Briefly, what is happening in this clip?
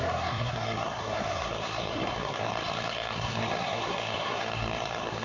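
Ford farm tractor engines running steadily under load, pulling mounted ploughs through the soil.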